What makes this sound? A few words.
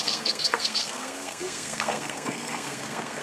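water lapping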